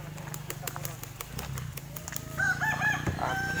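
A rooster crowing, one long call that starts a little past halfway through, preceded by a few light clicks.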